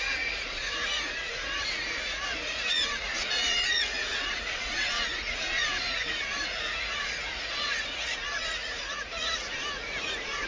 Bempton, UK - Kittiwake soundscape ...
Kittiwake soundscape ... RSPB Bempton Cliffs ... kittiwake calls and flight calls ... gannet and guillemot calls ... lavalier mics on T bar on the end of a fishing landing net pole ... warm ... sunny morning ...